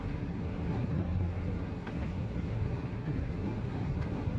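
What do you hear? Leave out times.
Inside an intercity bus on the move on a wet road: steady engine drone and road noise.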